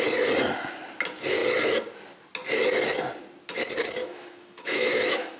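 Hand file rasping crossways across the metal grip frame of a Ruger single-action revolver: about five separate strokes, roughly one a second, cutting a Colt-style backstrap that stands a few thousandths proud down flush with the frame.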